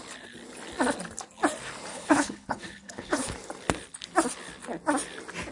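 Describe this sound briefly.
Irish Wolfhound puppy suckling from a feeding bottle.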